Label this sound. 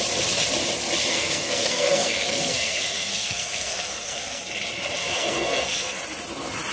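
hose water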